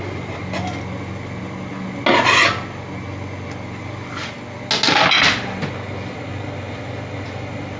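Kitchen knife scraping and clattering against a pan and cutting board as diced raw bacon is pushed into the pan, in two short bursts about two and four and a half seconds in, the second longer.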